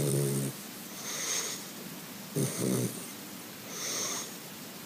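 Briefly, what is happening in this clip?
Weimaraner puppy snoring in its sleep.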